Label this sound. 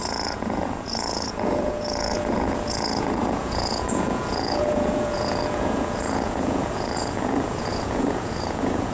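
cat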